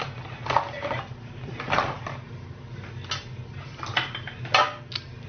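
Several sharp clicks and knocks of small hard objects being handled, at uneven intervals, over a steady low hum.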